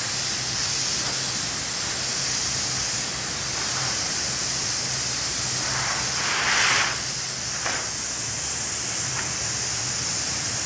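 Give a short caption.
Phoenix gelcoat spray gun hissing steadily as it sprays gelcoat, over a steady low hum.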